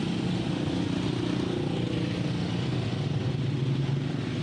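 A motor vehicle engine running close by, a loud, steady low drone, amid street traffic.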